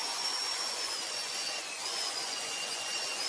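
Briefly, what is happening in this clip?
Portable bandsaw mounted in a stand, running and cutting a steel knife blank: a steady motor whine with a high whistle that sags in pitch and recovers as the blade is loaded.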